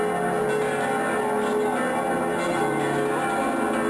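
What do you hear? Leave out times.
Church bells ringing continuously, several bells at once with their tones overlapping into a steady peal.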